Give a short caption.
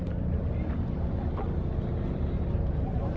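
A ferry's diesel engine runs at the dock with a steady low drone. Wind buffets the microphone over it.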